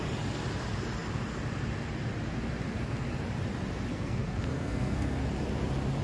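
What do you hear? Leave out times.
Motor vehicle engine running nearby.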